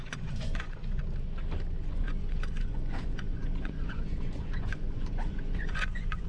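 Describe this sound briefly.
A vehicle engine idling steadily, with scattered clicks and knocks from the catamaran's hull and rigging as someone moves about on deck.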